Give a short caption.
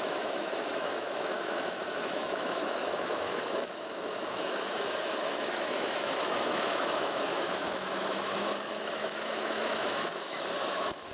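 A knife whittling a wooden spoon by hand, carving and scraping the wood in short strokes.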